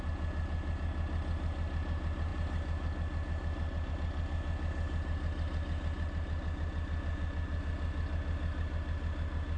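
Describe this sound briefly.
Bergepanzer 2 armoured recovery vehicle's V10 diesel engine idling steadily, with a thin steady whine over the low engine note.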